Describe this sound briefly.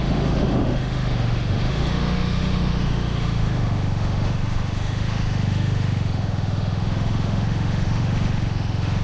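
Motorcycle engine running at low speed, heard from a camera mounted on the bike, its pitch stepping up and down with the throttle.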